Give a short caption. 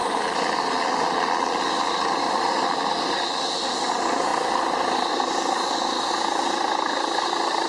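Helicopter turbine engines and rotor running loudly and steadily.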